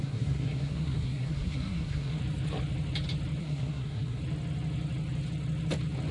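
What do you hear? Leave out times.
Jeep Cherokee XJ engine idling steadily, heard from inside the cab, with a few sharp clicks.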